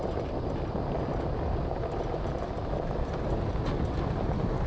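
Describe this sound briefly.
Steady low rumble of wind buffeting the microphone of a camera riding along a paved road, mixed with rolling road noise.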